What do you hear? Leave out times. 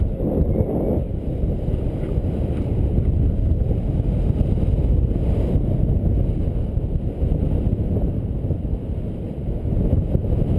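Wind from the airflow of a paraglider in flight buffeting the camera's microphone.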